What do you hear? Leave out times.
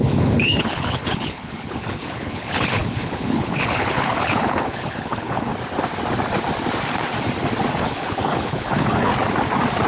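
Choppy sea waves breaking and splashing against a rock seawall, with wind buffeting the microphone.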